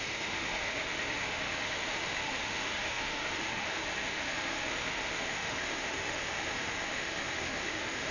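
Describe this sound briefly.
Band sawmill running, its blade cutting lengthwise through a teak log with a steady, loud mechanical noise.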